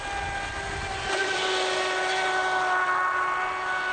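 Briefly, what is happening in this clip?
Traxxas Spartan RC boat's Velineon brushless motor, on a 4S LiPo, whining steadily at speed as the boat runs across the water, its pitch shifting a little with throttle. The hiss of the hull and spray swells and fades several times as the boat passes and turns.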